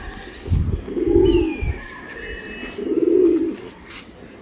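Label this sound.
pigeon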